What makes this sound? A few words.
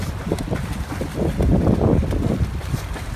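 dog splash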